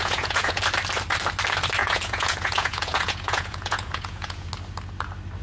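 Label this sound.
applause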